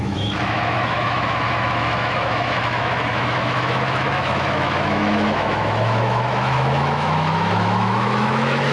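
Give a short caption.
Ford F-250 pickup's V8 doing a burnout.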